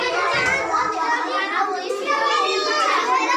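A crowd of schoolchildren's voices shouting and chattering all at once during a group ball game.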